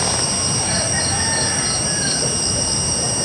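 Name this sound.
rooster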